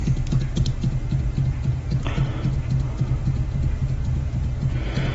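Typing on a computer keyboard: a run of quick, light key clicks as code is entered.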